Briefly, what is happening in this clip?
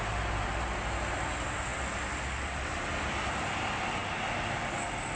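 Heavy loaded diesel trucks climbing a steep hill in low gear, their engines labouring with a deep rumble, over a steady hiss of tyres and rain on a soaked road.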